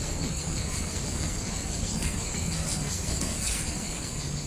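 Steady high-pitched insect chorus, a constant shrill trill, over a faint low background rumble.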